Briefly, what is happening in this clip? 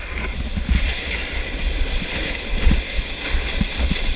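Plastic sled sliding fast over packed snow: a continuous scraping hiss of the sled base on the snow with heavy wind rumble on the microphone, and a few louder knocks.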